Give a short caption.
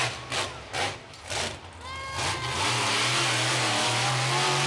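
Gunslinger monster truck's supercharged V8 revving up and down through a freestyle run.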